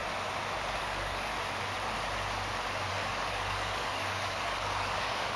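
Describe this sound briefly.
Diesel engine of an inland motor cargo barge running as the vessel passes along the canal: a steady low rumble that waxes and wanes slightly, under a continuous rushing noise.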